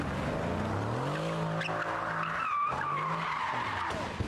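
Mercedes-AMG C63's twin-turbo V8 revving hard with rising pitch under full acceleration, then tyres squealing in a falling whine as the car loses traction and slides off the road. A sharp thump comes near the end as it strikes the curb.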